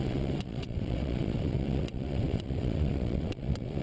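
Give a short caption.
Motorcycle riding at speed: engine and road noise buried under a heavy, uneven wind rumble on the bike-mounted action camera's microphone.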